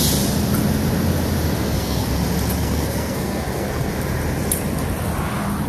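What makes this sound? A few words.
traffic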